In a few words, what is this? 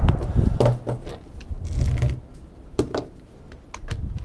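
rifle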